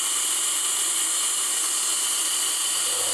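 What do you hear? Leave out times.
Compressed air hissing steadily out of leaking steam-pipe fittings inside the smokebox of a 5-inch gauge C32 model steam locomotive under an air test with the regulator open. The leaks at the pipe unions spoil the smokebox draught and cause the poor steaming.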